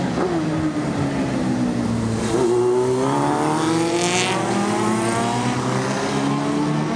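Classic racing motorcycle engines on a circuit: one engine's pitch falls as the bike slows, then rises steadily as it accelerates away again, over a second engine running at a steadier note. A short hiss comes about three and a half seconds in.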